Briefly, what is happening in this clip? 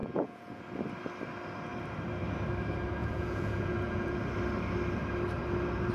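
Diesel locomotive engine running with a steady drone.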